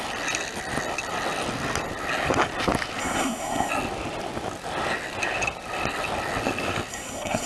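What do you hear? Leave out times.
Handling of an ice-fishing spinning rod and reel over low background noise, with a few sharp clicks and knocks.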